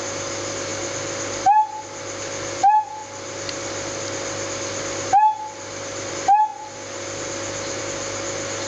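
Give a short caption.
Vietnamese mossy frog calling.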